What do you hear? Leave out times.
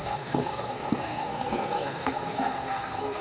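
Insect chorus, a steady high-pitched drone that does not let up.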